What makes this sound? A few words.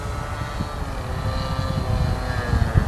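aircraft engine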